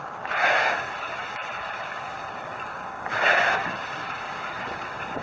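Wooden water-resistance rowing machine being rowed at a steady stroke: the water in its round tank swooshes with each drive, twice, about three seconds apart. A single sharp click sounds about one and a half seconds in.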